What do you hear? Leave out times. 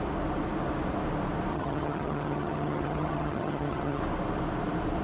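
Steady cabin noise of a Boeing 777-300ER in its climb after takeoff: the even rush of air and the drone of its GE90-115B engines heard from a window seat, with a steady low hum.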